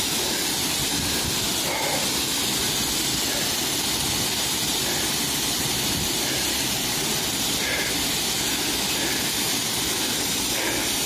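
Steady rushing of falling water from a waterfall, an even hiss with no breaks.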